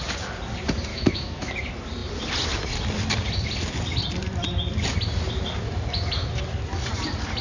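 Small birds chirping in short repeated notes over a steady low rumble, with scattered sharp clicks as a large knife slices a pineapple.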